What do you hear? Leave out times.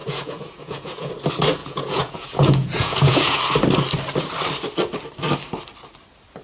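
Cardboard shipping box being opened and handled: scissors scraping and slitting along packing tape, and the box rubbing and knocking against a wooden desk as it is tipped and turned over. There are a few sharp knocks among the scraping.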